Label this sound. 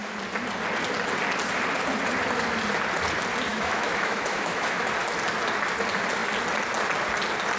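applause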